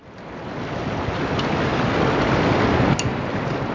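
Steady rush of a large river's rapids mixed with wind on the microphone, fading in over the first second.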